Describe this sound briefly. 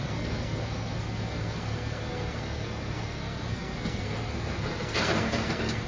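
Compact tracked excavator's diesel engine running steadily under load during a house demolition.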